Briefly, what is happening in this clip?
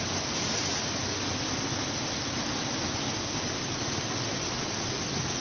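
A tall horsetail waterfall, about 98 m high, falling onto rocks and into a plunge pool: a steady, hissing rush of falling water.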